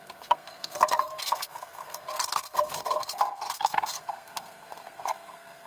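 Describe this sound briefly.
Heating cable being pressed by hand into the studs of a Schluter Ditra Heat uncoupling mat and drawn off its spool: a rapid, irregular run of plastic clicks, taps and scrabbling.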